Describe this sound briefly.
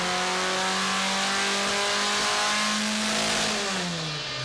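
Race car engine on a chassis dyno during a power run.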